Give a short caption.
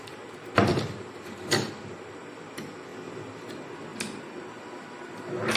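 Scattered sharp clicks and knocks of a steel recoil-starter mainspring and needle-nose pliers against the starter housing of a Honda EM650 generator as the spring is worked out.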